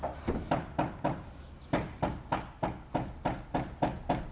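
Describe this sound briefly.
A caulking gun's trigger being pumped to squeeze out sealant.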